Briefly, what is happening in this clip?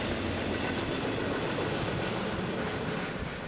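Freight train rolling past at close range: a steady, loud rumble of boxcars and container cars on the rails.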